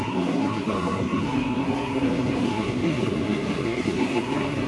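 Freight train of container flat wagons rolling past at close range: a steady rumble of wheels on the rails, with thin whining tones that come and go.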